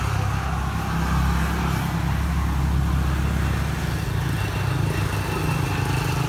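A distant engine running steadily: a low, even rumble.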